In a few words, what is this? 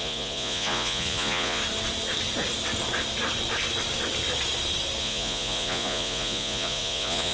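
toy helicopter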